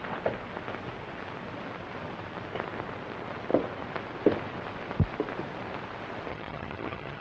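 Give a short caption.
Steady hiss of a worn 1931 optical film soundtrack, crackling, with scattered clicks and pops.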